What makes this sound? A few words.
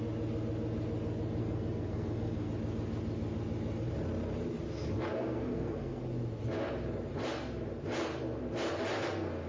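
truck engine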